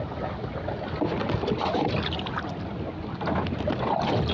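Wind buffeting the microphone over a steady low rumble, with a few light knocks and clicks from hands handling bait on the bamboo raft.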